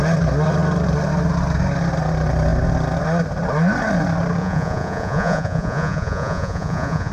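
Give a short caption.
Two-stroke stand-up jet ski engine revving.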